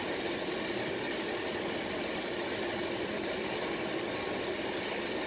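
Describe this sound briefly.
An electric-hauled intercity passenger train running steadily at speed, heard from the rear of the train: an even rolling rumble of wheels on rails.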